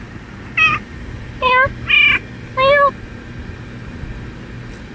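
A silver tabby domestic shorthair cat gives four short meows in quick succession, from about half a second in to about two and a half seconds in.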